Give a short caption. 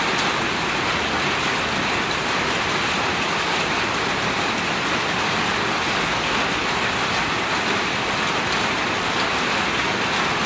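Steady rain falling on a wet street. A motor vehicle passes during the rain.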